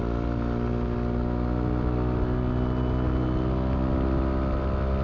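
Yamaha Aerox 155 scooter's single-cylinder engine through a K'RACE standard-racing aftermarket exhaust, pulled from low revs up towards high revs while riding. The note rises at first, then holds nearly steady as the CVT takes up speed, and drops sharply near the end as the throttle closes. It is not noisy even at high revs.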